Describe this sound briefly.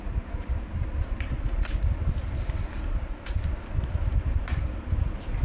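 Scattered sharp clicks and light scrapes of plastic and metal parts as a spin mop's telescopic handle is handled and a mop head is pressed onto its plastic base, over a low rumble.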